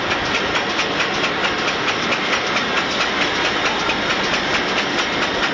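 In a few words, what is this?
facing machine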